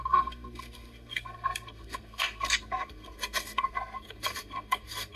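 Thin screwdriver clicking and scraping inside a Milwaukee M18CV vacuum's brushed DC motor as the fan and shaft are worked round by hand: a run of irregular light metallic ticks, several a second, with one sharper click about two and a half seconds in. The shaft is going tight then loose again, which the repairer puts down to grit jammed in the fan or a seizing motor bearing.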